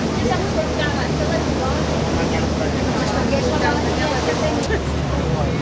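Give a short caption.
Tour boat under way: the engine runs with a steady low drone under a continuous rush of water and wind, with people's voices faintly in the background.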